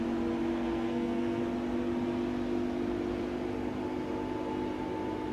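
Tugboat's Caterpillar D398 V12 diesel engine running steadily, a low droning hum over a faint hiss.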